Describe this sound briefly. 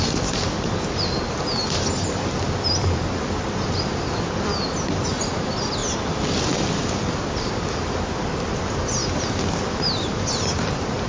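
Forest ambience: a steady hum of insects with short high bird chirps scattered throughout. A few sharp knocks and rustles come from gear being handled.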